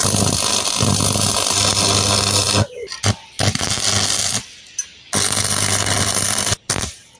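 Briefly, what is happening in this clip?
Stick arc welding on steel.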